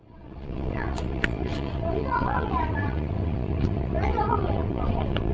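Interior sound of a Mercedes-Benz Citaro diesel single-deck bus: a steady low engine drone inside the saloon, with passengers talking in the background and a few sharp clicks a little over half a second in.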